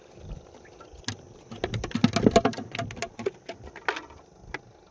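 Small sea catfish (ikan duri) flapping on a wooden boat deck: irregular knocks and pattering taps, thickest and loudest about two to three seconds in.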